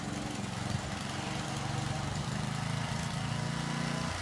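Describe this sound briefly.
Three-gang lawn mower's engine running steadily.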